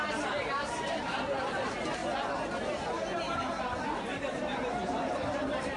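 Many people talking at once in a crowded market hall: a steady babble of overlapping voices, none standing out clearly.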